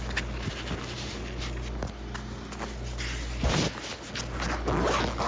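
Zipper on a fabric iPad case being drawn closed in a long continuous pull, with one sharp knock a little past halfway.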